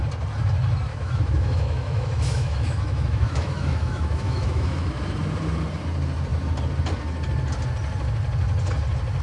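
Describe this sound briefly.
Peterbilt 320 front-loader garbage truck, its compressed-natural-gas engine revving as the Amrep arms raise a steel dumpster with a rising hydraulic whine.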